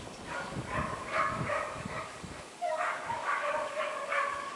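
Dog barking repeatedly: a run of short, fairly quiet barks.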